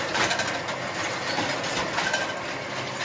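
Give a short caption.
Paper plate making machinery running with a continuous, dense mechanical clatter.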